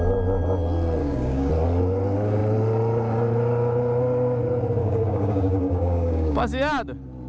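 Honda Hornet inline-four motorcycle with a straight 3-inch pipe and no muffler, ridden at low speed: the engine note climbs about one and a half seconds in, holds, then drops back as the throttle is eased off near the end.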